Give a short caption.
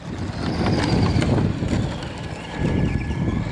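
Wind buffeting the microphone in heavy low gusts, the loudest sound, over the thin high whine of a Traxxas 1/10 Ford Fiesta ST Rally RC car's brushed electric motor, rising and falling in pitch as the car drives.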